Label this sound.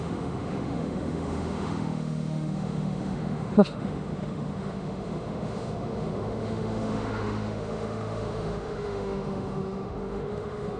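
motorcycle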